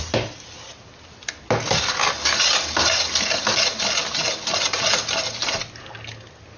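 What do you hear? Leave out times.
Metal ladle scraping and knocking against a stainless steel pot while foam is skimmed off the dissolving soap. It comes in separate scrapes and clinks.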